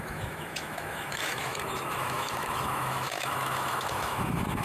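Rustling of dry juniper twigs and close handling noise as dead growth is trimmed out of a potted blue rug juniper with hand pruners, with a few sharp clicks, the loudest a little past the middle.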